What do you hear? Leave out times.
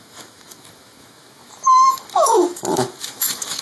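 Boston terrier puppy whining.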